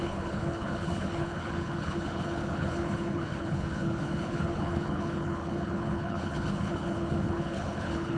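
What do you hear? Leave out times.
John Deere 9900i self-propelled forage harvester chopping maize, its engine and chopping gear running at working speed in a steady, unbroken drone with constant hum tones, mixed with the tractor pulling the trailer alongside.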